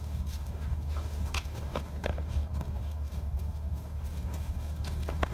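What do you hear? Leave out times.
Two dogs, a Doberman and a black puppy, tussling over a rope toy on dry grass: quiet scuffling of paws and the toy.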